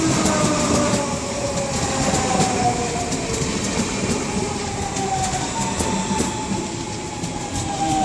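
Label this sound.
train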